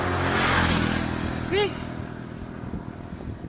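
Small motorcycle engine of a tricycle running steadily under way, with a rush of noise that swells and fades about half a second in.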